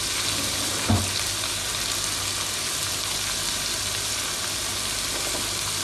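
Chopped onions, ginger, garlic and curry leaves sizzling steadily in hot sesame oil in a non-stick pan, with a single short knock about half a second in.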